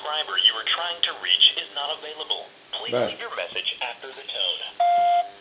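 A voicemail greeting playing over a phone line through a handset speaker held near the microphone, with a thin, narrow-sounding recorded voice. About four and a half seconds in it ends with the answering system's beep, one steady tone lasting about half a second and louder than the voice.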